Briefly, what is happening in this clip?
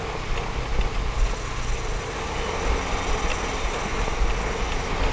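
Motorbike engine running at a steady speed while riding over a dirt track, with wind buffeting the helmet-mounted microphone in gusts.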